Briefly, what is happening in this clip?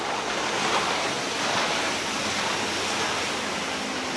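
Rushing, splashing water from a fast powerboat's wake and the surf.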